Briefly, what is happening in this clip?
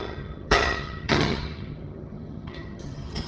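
Steel square-tube frame being knocked and handled at a joint: about six sharp metallic clanks with a ringing tail in quick succession.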